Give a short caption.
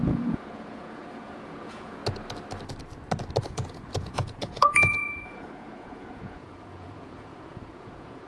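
Typing on an Acer laptop keyboard.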